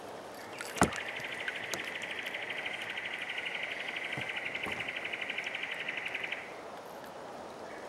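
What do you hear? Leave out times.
Small metallic clicks and clinks of a lure's hooks and pliers as a caught fish is unhooked, over a faint steady hum of distant road traffic.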